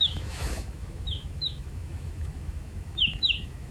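A young chick peeping: five short, falling peeps, one near the start, two about one and a half seconds in and two louder ones about three seconds in. A brief soft rustle comes about half a second in.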